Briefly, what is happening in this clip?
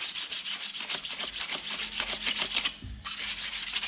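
Sandpaper rubbed by hand in fast back-and-forth strokes on a steel excavator track-adjuster part, smoothing out light, pitted surface rust.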